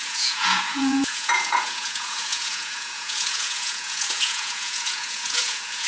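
Food sizzling steadily in a frying pan, with a couple of light clinks about one and a half seconds in and a few small taps later on.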